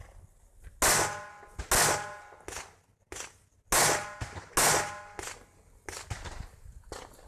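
Handgun fired four times in two pairs, the shots in each pair a little under a second apart and the pairs about two seconds apart, each shot followed by a brief ring. A few fainter knocks follow the last shot.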